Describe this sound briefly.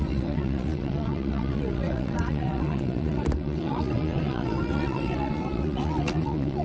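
Airliner cabin noise while taxiing after landing: a steady low rumble of the jet engines and the roll, with passengers chatting in the background.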